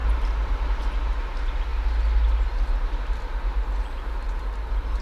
all the mornings of the ... - jan 19 2013 sat
Maribor, Slovenia